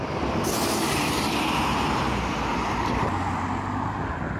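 Road traffic: a car driving past close by, its tyre and engine noise swelling about half a second in and fading away over the next few seconds.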